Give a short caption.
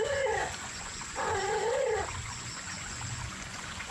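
Shallow stream trickling steadily.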